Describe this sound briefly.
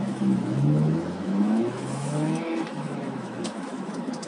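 Car driving, heard from inside the cabin: steady road and engine noise.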